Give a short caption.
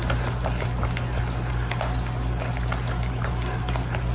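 Wire whisk stirring thick cold process soap batter in a plastic bowl, working the partly set batter loose: soft wet stirring with scattered light ticks of the wires against the bowl, over a steady low hum.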